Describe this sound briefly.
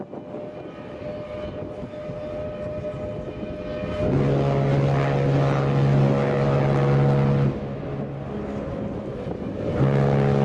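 A large ship's horn sounding two long, steady, deep blasts.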